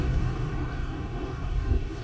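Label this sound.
motorcycle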